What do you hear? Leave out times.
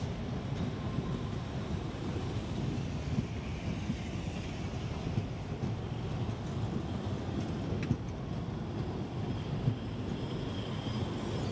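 Narrow-gauge train coaches rolling past, wheels clattering over the rail joints.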